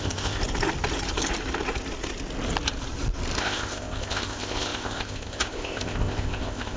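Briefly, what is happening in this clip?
Wind rushing over a chest-mounted action camera's microphone and mountain bike tyres rolling on dry dirt singletrack during a descent, with frequent rattles and knocks from the bike.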